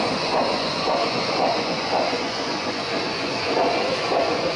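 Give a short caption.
Gauge 1 model train running past, its wheels rolling over the track with a steady rumble and soft repeated clicks.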